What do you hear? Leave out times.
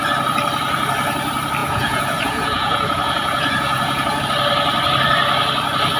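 Tractor engine running steadily under load as it pulls a nine-tine seed drill through tilled soil, with a steady high whine over the engine.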